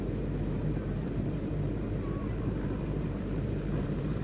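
Helicopter coming in to land, its rotor and engines making a steady low drone.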